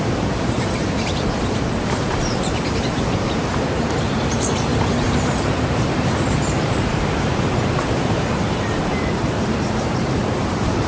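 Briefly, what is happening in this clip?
Outdoor ambience.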